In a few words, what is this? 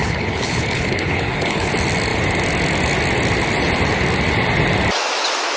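wind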